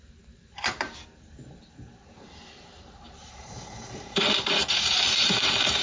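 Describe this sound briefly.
Phonograph starting a Victor 78 rpm shellac disc.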